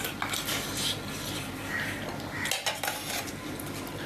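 Stainless-steel bowl and steel plate clinking as dal is poured over rice, with a few light clinks early on and one loud, sharp clink near the middle.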